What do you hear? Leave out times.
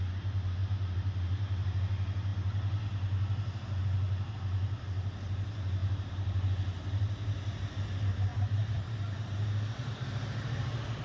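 EMD WDG-4 diesel locomotives, with their 16-cylinder two-stroke engines, throbbing steadily as a loaded freight train approaches.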